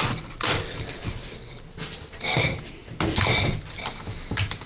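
Hard plastic clicks and knocks from a Dyson soft roller cleaner head being handled and its parts pressed into place: a handful of sharp separate clicks, the loudest about half a second in, with a short rattling group a little after three seconds.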